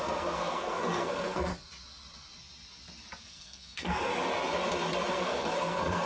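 Handheld gas blowtorch flame hissing steadily; it cuts off suddenly about a second in, and a couple of seconds later a sharp click relights it and the steady hiss returns.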